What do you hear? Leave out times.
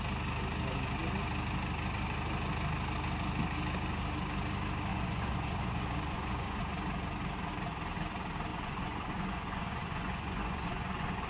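Vacuum tanker truck's engine and pump running steadily while it pumps out a sewage tank.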